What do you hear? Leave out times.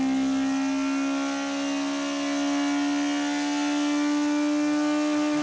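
Toyota 1NZ 1.5-litre four-cylinder engine breathing through individual throttle bodies, under full throttle on a rolling-road dyno.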